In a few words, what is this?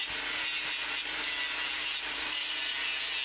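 angle grinder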